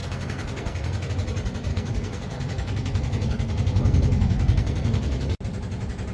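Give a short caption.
Boat engine running steadily under way, with a deep, low hum over a broad hiss of water and wind.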